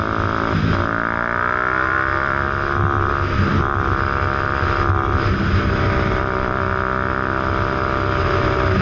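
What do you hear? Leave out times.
Motorcycle engine running under way, its pitch rising and falling with the throttle.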